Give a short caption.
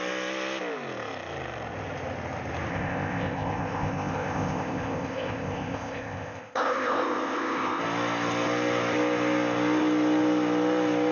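Big-block V8 engine of a 4x4 pulling truck running hard under load.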